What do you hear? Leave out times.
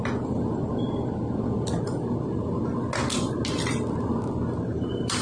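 Scattered clicks and clacks from a First Gear diecast front-loader garbage truck model as its parts are moved by hand and its front loader arms are raised. About a dozen short clicks.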